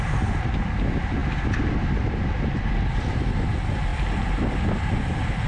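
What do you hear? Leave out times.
Steady rush of wind buffeting the microphone of a bicycle-mounted camera at racing speed, about 30 mph, mixed with road and tyre hiss.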